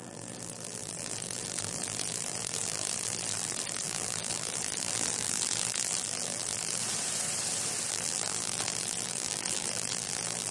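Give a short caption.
Cut yardlong beans (sitaw) sizzling in oil in a frying pan.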